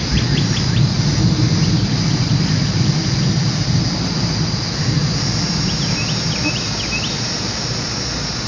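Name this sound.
thunderstorm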